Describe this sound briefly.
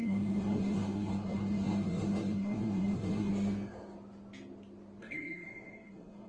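Samsung front-loading washing machine in its wash cycle.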